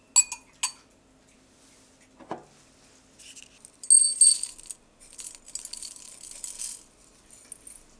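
Two light metal clinks as a stainless steel mesh tea infuser is set into a ceramic cup, then a soft knock. About three and a half seconds in, dried hibiscus tea rattles into the metal infuser as it is tipped from a glass jar, starting with a sharp ringing clink and going on for about three seconds.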